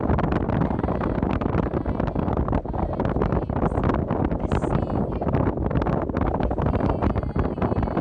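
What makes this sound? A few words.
wind noise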